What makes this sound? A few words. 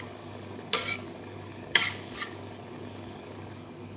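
spoon and bowl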